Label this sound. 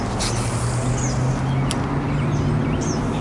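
motor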